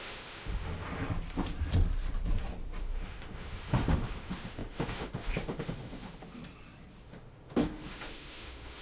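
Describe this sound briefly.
Cardboard shipping box and bubble-wrap packing being handled and moved.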